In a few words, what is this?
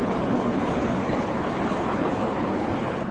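vehicle noise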